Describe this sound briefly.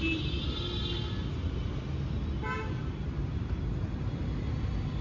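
Dense slow-moving city traffic rumbling steadily, with car horns tooting several times.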